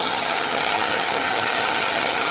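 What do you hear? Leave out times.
Hot Tools hair dryer running steadily on high heat, blowing onto a canvas of melting crayon wax. The tone of the rushing air shifts a few times as the dryer is moved across the canvas.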